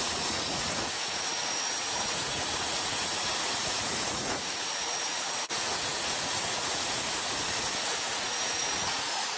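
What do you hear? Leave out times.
Sliding compound mitre saw running and cutting a wooden block.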